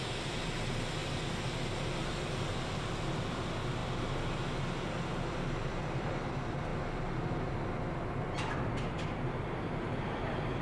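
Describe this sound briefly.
R62 subway train standing in the station with a steady hum.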